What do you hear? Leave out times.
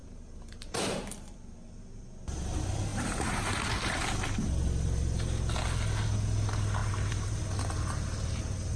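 Objects crushed under a car tyre: bursts of crunching and crackling, and several single sharp cracks, over the low rumble of the car.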